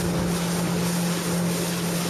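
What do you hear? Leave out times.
Jet ski engine running at a steady cruising speed, a constant low drone over the rush of water and wind.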